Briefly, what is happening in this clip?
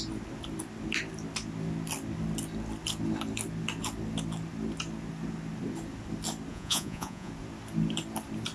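A person chewing popcorn eaten by hand from a bowl: many short, sharp crunches, irregularly spaced, over a steady low hum.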